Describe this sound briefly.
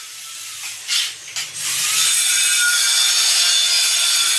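Notched trowel scraping and combing cement tile adhesive into ridges on a floor.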